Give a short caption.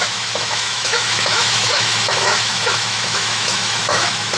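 Quick, irregular clinks of a metal utensil against a bowl as ingredients are stirred.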